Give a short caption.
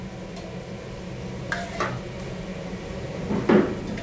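Utensils knocking and scraping against a large stainless steel cooking kettle as raw chicken pieces are stirred and the bloody liquid that came out of the meat is scooped off.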